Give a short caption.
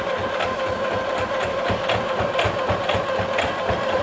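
Electric sewing machine stitching cotton lab-coat fabric: a rapid, even chatter of needle strokes over a steady motor whine.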